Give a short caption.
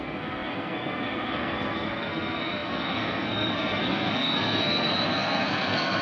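Airbus A330 twin-engine jet airliner on final approach passing low overhead.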